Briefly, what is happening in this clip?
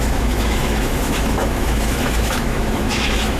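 Photobook pages being handled and turned by hand: a few soft paper rustles.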